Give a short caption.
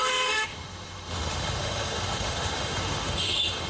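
Steady street traffic rumble.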